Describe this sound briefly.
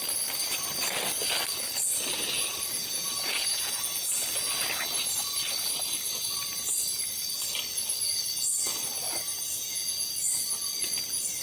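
Night-time tropical forest insect chorus.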